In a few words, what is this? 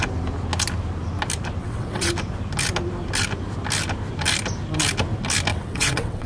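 ratchet wrench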